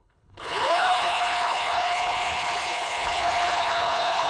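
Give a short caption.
DeWalt FlexVolt battery-powered chainsaw with a steady high electric whine.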